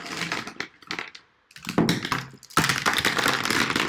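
A handful of plastic ballpoint pens rattling and clattering together as they are rummaged close to the microphone, in loud bursts, the longest over the last two seconds.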